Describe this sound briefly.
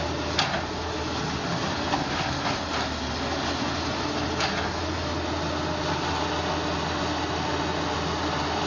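Small crawler bulldozer's diesel engine running steadily while it pushes earth, with its steel tracks clattering and an occasional sharper clank.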